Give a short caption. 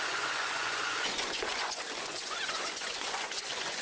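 Construction machinery running at a concrete pour, from a trailer concrete pump and a drum mixer working wet concrete.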